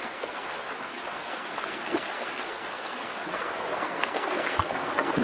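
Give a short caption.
Shallow rocky stream rushing over small cascades, a steady noise of running water.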